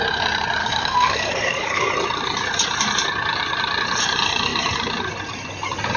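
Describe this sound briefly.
Powertrac 434 DS Plus tractor's diesel engine running steadily as it pulls forward slowly with its tipping trolley raised, unloading soil.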